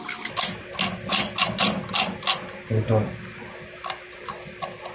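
Steel gearbox gears of a Rajadoot motorcycle engine clicking and clinking against each other as they are turned and seated by hand on their shafts in the crankcase. The clicks come thick and fast in the first half, then fade to a few light ticks.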